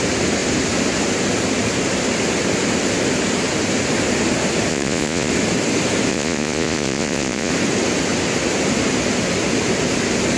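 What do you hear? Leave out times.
Floodwater of a rain-swollen muddy river rushing over a low weir and churning downstream: a steady, deep rush of water that does not change.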